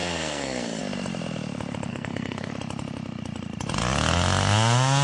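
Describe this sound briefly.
Small engine revving up and down.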